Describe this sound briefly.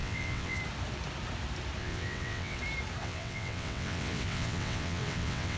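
Steady rain falling, an even hiss without breaks, with faint short high chirps now and then.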